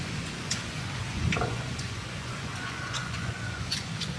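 Small scattered clicks and taps of people eating at a shared meal: utensils and hands on bowls and plates, and rice-paper rolls being handled, over a faint steady background.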